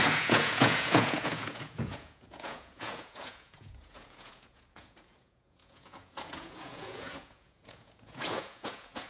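Peel ply being ripped off cured fibreglass tabbing on the bulkheads, in rasping tearing pulls around the start and again near the end, with scattered knocks and thuds against the plywood and fibreglass locker walls.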